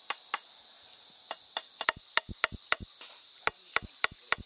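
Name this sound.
knife handle tapping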